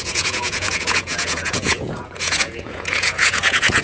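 Sandpaper rubbed by hand in rapid back-and-forth strokes over a scooter handlebar, smoothing the surface, with a few brief pauses about halfway through.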